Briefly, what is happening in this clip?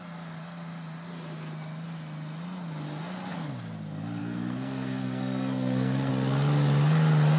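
Ford Explorer's 4-litre V6 pulling hard uphill under load off-road.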